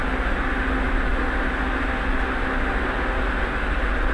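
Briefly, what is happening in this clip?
Steady background hiss and low hum from an open microphone.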